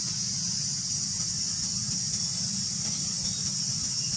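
Steady high-pitched drone of an insect chorus, unbroken, with a low steady hum underneath.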